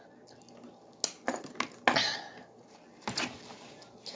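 Skittles clicking and clattering against each other and a plastic container as they are picked through by hand: a handful of short, sharp clicks, the loudest about two seconds in.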